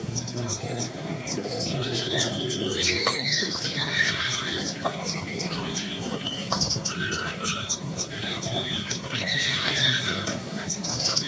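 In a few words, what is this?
bird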